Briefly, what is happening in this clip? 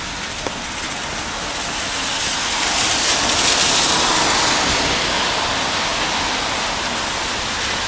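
Rain and traffic on a wet city street.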